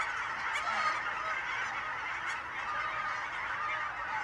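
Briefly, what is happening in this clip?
A large flock of Canada geese honking in a dense, continuous chorus.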